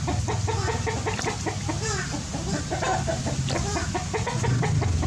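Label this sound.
frog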